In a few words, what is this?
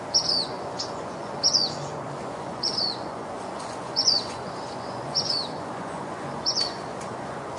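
bird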